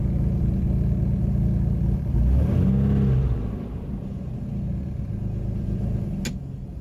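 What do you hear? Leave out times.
Volvo Penta 4.3GL V6 boat engine running steadily at low speed on a test run after its alarm temperature sensor was replaced.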